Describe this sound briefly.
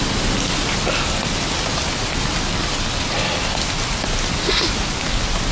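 Steady rain falling on the tent fabric, with scattered sharp clicks over it.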